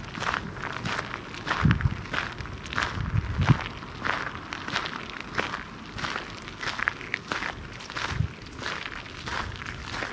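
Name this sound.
footsteps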